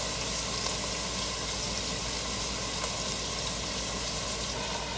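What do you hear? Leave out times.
Ground beef frying in a stainless steel pot, a steady sizzle.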